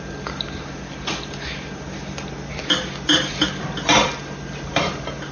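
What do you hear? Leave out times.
Glass baking dish handled in an oven mitt, clinking and knocking.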